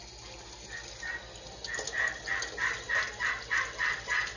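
Domestic fowl calling in a fast, even series of harsh calls, about three a second, starting about two seconds in after a couple of single calls. A kitchen tap runs underneath.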